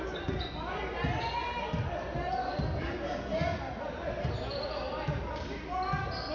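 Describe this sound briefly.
Basketball dribbled on a hardwood gym floor, with repeated bouncing thumps, under voices of players and spectators calling out in an echoing gymnasium.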